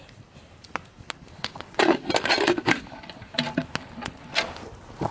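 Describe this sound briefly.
Campfire crackling and popping, with metal clinks and scrapes from the lid and wire bail handle of a steel pot being handled on the coals.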